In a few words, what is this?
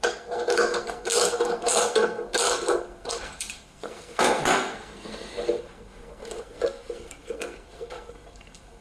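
ratchet wrench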